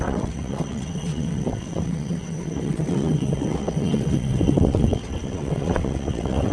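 CoasterKart powered mountain coaster cart running along its metal track: a loud, continuous rumble of the wheels with many short clicks and rattles.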